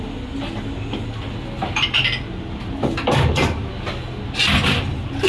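Cutlery clinking against dishes: several short clinks and scrapes, the first about one and a half seconds in, over a low steady room hum.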